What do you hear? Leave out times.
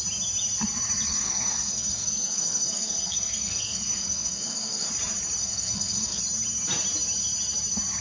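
Steady, high-pitched chorus of forest insects, with one strand pulsing on and off in a slow, regular rhythm.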